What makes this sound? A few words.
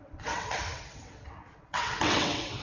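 badminton racket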